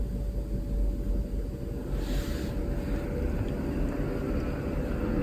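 Domestic cat purring close by while being petted, a steady low rumble. A short rustle comes about two seconds in.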